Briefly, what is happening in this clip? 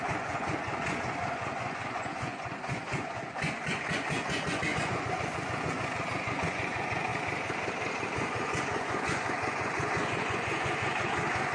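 Horizontal single-cylinder diesel engine of a công nông farm vehicle running under way with a fast, even pulsing beat.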